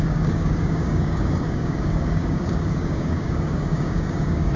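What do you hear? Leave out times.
A vehicle driving along a road, heard from outside: a loud, steady rumble of engine and tyres with a rush of wind.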